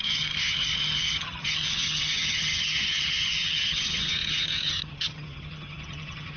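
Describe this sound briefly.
Boat's outboard motor running steadily at trolling speed, a low even hum.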